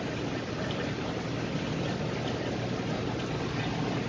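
Steady aquarium water noise: the tank's filtration or aeration running with a low hum and an even wash of moving water.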